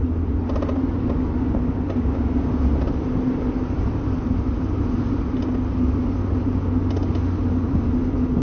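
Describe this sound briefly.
Mazda MX-5 driving at a steady speed with the roof down: a constant engine hum with road and wind noise, heard from inside the open cockpit.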